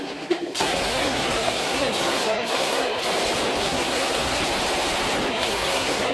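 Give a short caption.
Vehicle-mounted machine gun firing long, almost continuous bursts at close range.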